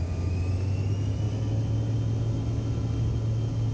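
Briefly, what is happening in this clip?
Airliner jet engines heard from inside the cabin, spooling up to takeoff thrust.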